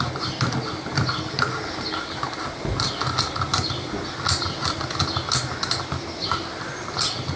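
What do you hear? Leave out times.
Hand driver clicking in quick, irregular runs as it backs Loctited bolts out of a four-piston aluminium brake caliper.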